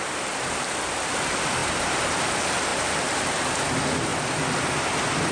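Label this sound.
rain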